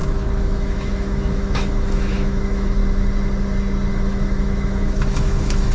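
Honda Brio's petrol engine idling steadily, heard from inside the cabin, while the car rolls slowly backward with the clutch pedal held fully down. A faint click about one and a half seconds in.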